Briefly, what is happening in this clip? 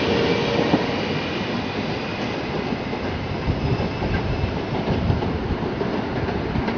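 Electric commuter train pulling out of the station.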